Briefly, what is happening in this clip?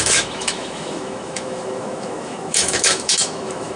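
Irregular sharp metal clicks and clacks from a 1907 Underwood Standard 4 typewriter as its carriage and parts are moved by hand, coming in a few loose clusters.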